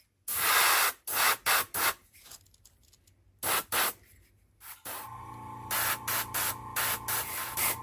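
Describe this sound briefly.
Airbrush spraying paint: one long burst of hiss.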